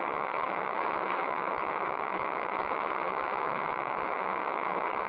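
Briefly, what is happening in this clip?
Audience applauding.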